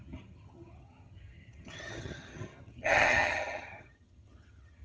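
A man breathing close to the microphone: a soft intake of breath about two seconds in, then a louder sighing exhale lasting about a second.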